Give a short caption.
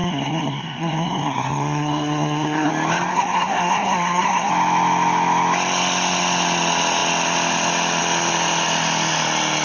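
Chevrolet diesel pickup at full throttle pulling a sled in a truck pull. The engine revs up at the launch and runs loud.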